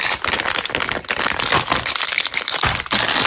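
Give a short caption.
Plastic candy wrappers crinkling and crackling as hands handle and unwrap sweets.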